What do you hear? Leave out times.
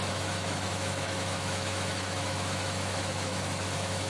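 Borewell drilling rig running steadily, its engine droning while water and slurry are blown up out of the bore, a sign the bore has struck water.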